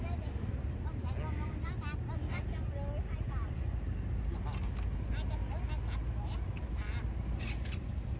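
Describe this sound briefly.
Steady low rumble of road traffic passing close by, with faint, indistinct talk from people nearby.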